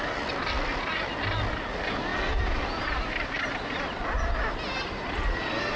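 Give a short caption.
Seabird colony on a cliff calling: many overlapping harsh calls.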